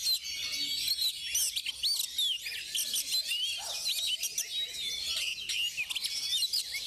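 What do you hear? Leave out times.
Oriental magpie-robin (kacer) singing rapid chirps and whistles within a dense, continuous chorus of many other magpie-robins singing at once.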